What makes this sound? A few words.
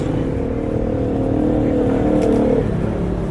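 vehicle engine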